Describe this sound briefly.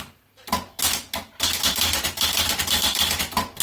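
Underwood 310 manual portable typewriter: a few scattered clicks while the paper is loaded.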